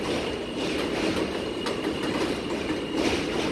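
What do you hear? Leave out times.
R160 subway train pulling out of the station, its cars rumbling past with irregular clacks of the wheels over rail joints and a steady high whine above.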